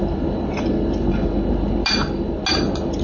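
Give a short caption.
Metal fork and spoon clinking and scraping on a ceramic dinner plate while eating.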